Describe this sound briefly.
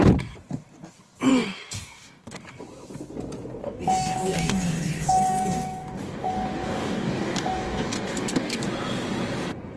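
Car interior sounds.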